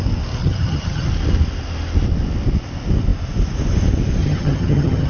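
Wind buffeting the microphone on a moving Honda CRF150L, a heavy low rumble, with the bike's single-cylinder four-stroke engine running steadily underneath.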